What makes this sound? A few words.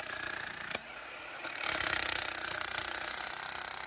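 jackhammer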